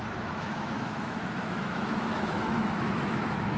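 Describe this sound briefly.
Highway traffic passing close by: buses, a van and a small box truck going past with steady engine and tyre noise.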